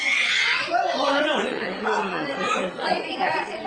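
Overlapping chatter of several people talking at once, with a brief higher-pitched voice near the start.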